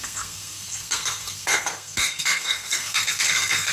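Metal spatula scraping and knocking against a steel kadai while chopped onion is stirred in hot oil: a run of clinks with a brief metallic ring, the sharpest knock about two seconds in.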